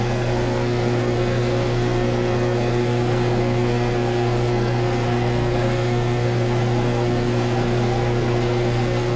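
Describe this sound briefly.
Hydroelectric power plant turbine running steadily: an unchanging deep hum with several constant higher tones over an even hiss.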